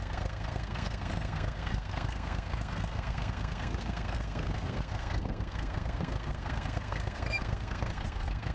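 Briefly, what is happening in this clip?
Farm tractor's diesel engine running steadily at a low, even speed, with no revving or change.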